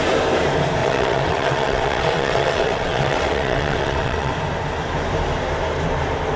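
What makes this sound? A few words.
train carriage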